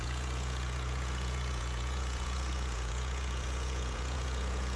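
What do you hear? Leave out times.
Mahindra Arjun 605 DI tractor's four-cylinder diesel engine running steadily under heavy load, hauling a soil-laden trolley.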